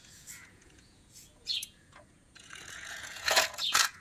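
Handling noise from the toys and the phone: scattered light clicks and taps, then two sharp knocks about half a second apart near the end.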